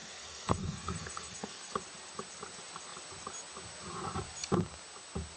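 Scattered knocks and taps as a freshly landed largemouth bass and fishing rod are handled on a plastic kayak, the loudest cluster near the end, over a steady high-pitched whine.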